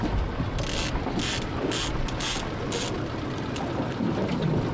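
Fishing reel clicking in about five short ratcheting bursts, roughly half a second apart, over a steady low rumble.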